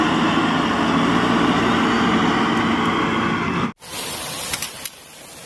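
Agrimac 940 wheel loader's diesel engine running steadily, cutting off suddenly about three and a half seconds in. After it come a couple of light clicks from toy trucks being handled.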